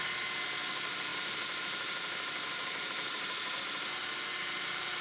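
Belt grinder running with the end of a coil-spring steel punch pressed against the belt, grinding its tip flat: a steady whine with a grinding hiss. The high hiss thins out about four seconds in.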